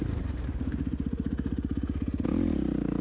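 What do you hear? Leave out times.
Single-cylinder four-stroke enduro dirt bike engine under way, its revs climbing and dropping again and again with throttle and gear changes.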